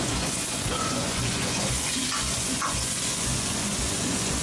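Crab curry sauce sizzling in a hot pan as it is stirred, just after coconut milk and milk have gone in, with a few light clicks of the utensil.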